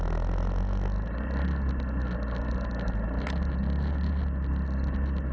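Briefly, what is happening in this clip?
Honda ATC70 three-wheeler's small four-stroke single-cylinder engine running while it is ridden.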